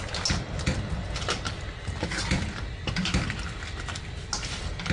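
Wooden spatula stirring crab, prawns, corn cobs and potatoes in sauce in a metal wok: irregular clacks and knocks as the spatula and shell-on pieces hit the pan and each other.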